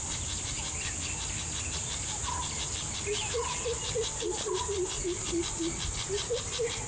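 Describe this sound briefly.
Steady high-pitched buzz of insects from roadside forest.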